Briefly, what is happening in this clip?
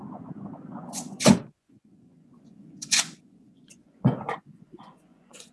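Handling noises: a few sharp clicks and knocks.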